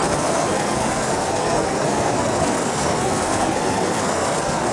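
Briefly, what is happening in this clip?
Ultralight flying boat in flight: the steady drone of its pusher engine and caged propeller mixed with rushing wind, unbroken throughout.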